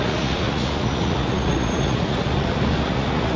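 Elevated subway train running on the steel el structure overhead: a steady noise with a faint high wheel squeal around the middle.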